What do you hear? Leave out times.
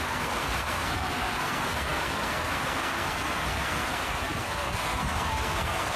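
Water curtain pouring off the edge of a canopy roof and splashing into a pool: a steady, even rush of falling water.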